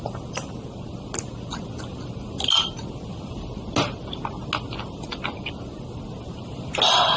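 Hard candy crunched and chewed in the mouth, taken with a shot of soju: a scatter of small crisp crunches, the loudest about two seconds in. A short rush of noise comes near the end.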